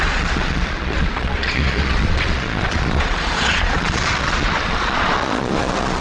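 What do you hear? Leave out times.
Ice hockey skates scraping and carving across the rink during play, under heavy wind rumble on a body-worn action camera's microphone, with a few sharp clacks.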